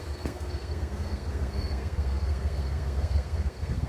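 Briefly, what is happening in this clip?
Sea wind buffeting the microphone with a steady low rumble.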